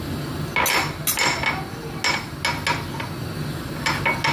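Metal kitchenware clinking against an aluminium cooking pot: about a dozen sharp, irregular metallic knocks, each with a short ring, starting about a second in.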